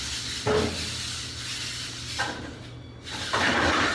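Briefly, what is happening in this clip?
VEX competition robot driving and swinging its lift arm: bursts of electric motor whir with its metal frame and parts clattering, in several separate spurts.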